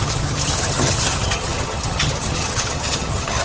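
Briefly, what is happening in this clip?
Food being handled on a wooden cutting board.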